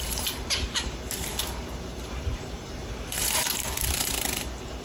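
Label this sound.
bird bathing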